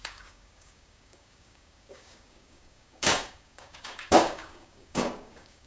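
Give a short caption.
Sharp metallic clanks and clicks of hand tools and a small steel part being handled at a bench vise.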